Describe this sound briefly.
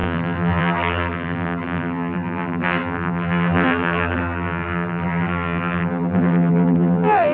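Engine of a scrap-yard crane with a lifting magnet running steadily, with metal clanking now and then.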